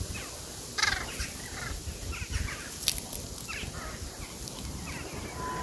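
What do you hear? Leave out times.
Crows cawing: scattered calls.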